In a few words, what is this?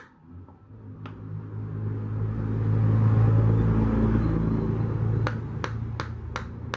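hammer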